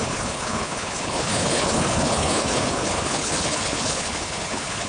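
Surf washing and water churning in the shallows, a steady rushing that swells a little about two seconds in.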